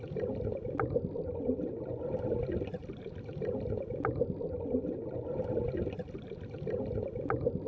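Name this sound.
water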